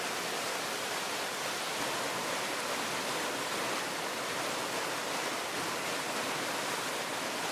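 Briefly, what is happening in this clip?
Steady rush of the flooded River Afan in spate, brown whitewater pouring over rocks and a weir. Its tone shifts slightly between shots.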